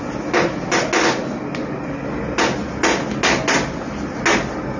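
Chalk writing on a chalkboard: a run of irregular, sharp taps and clicks as each letter is stroked onto the board.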